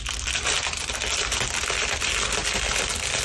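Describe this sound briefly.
Packaging crinkling and rustling as game components are handled and unwrapped, a dense irregular crackle of many small clicks.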